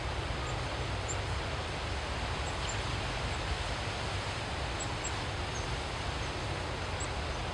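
Steady wind: an even rushing hiss with a low rumble, and a few faint, brief high chirps. Near the end, a step crunches in dry leaves.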